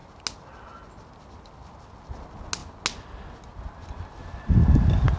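Sharp, isolated metal clicks as a tin can, tipped out over a steel pan, knocks against its rim while canned meatballs in gravy are emptied out, followed near the end by a brief low rumble.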